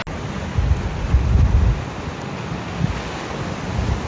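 Surf washing on a beach under a steady rush of wind, with gusts buffeting the microphone in low rumbles about a second in and again around three seconds.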